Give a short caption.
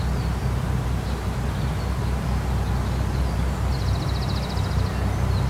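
Outdoor ambience: a steady low rumble under scattered high bird chirps.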